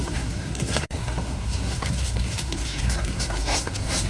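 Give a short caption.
A cat nosing and pawing at food on a plate: a scatter of small clicks and taps over a low steady hum.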